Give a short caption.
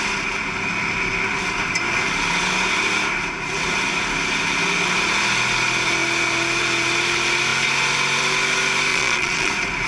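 Street stock race car's engine heard from inside the cockpit at racing speed, climbing in pitch under acceleration and dropping back as the driver lifts, again and again.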